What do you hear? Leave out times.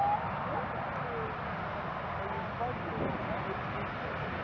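Steady noise of BAE Hawk jet trainers' engines running on the runway.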